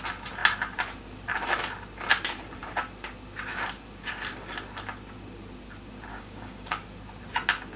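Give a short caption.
Rough opal pieces clicking and scraping against one another as a hand picks through and turns them over: a run of irregular short clicks and rustles.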